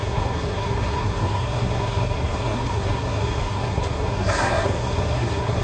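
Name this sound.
train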